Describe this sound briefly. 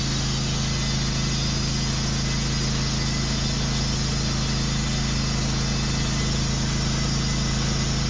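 Wood-Mizer LT15 portable band sawmill running steadily while its band blade saws a 6/4 board from a maple log.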